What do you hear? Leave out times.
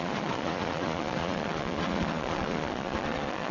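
Steady, even background noise with no distinct sound standing out.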